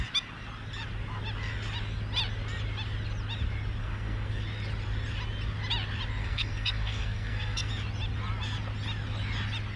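A flock of waterbirds calling, many short calls overlapping in a busy, fairly faint chatter.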